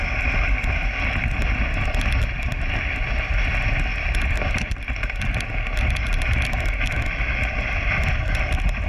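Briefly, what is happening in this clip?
Dog sled runners sliding over a packed snow trail: a steady scraping hiss, with frequent small knocks and rattles from the moving sled. Wind rumbles on the microphone.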